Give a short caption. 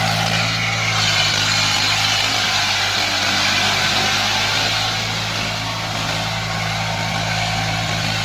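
Eicher 480 tractor's three-cylinder diesel engine running steadily under load as it drives a rotavator through wet mud. The engine note steps slightly up and down in pitch a few times.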